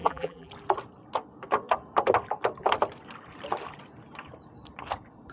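Water splashing and slapping around a stand-up paddleboard as it is paddled: a quick run of short, irregular splashes and slaps.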